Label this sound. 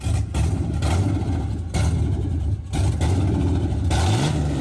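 truck engine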